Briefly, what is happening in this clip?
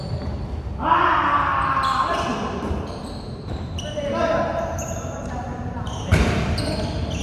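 A basketball bouncing on a hard court in irregular sharp thuds as it is dribbled and shot during play, with players calling out to one another over it.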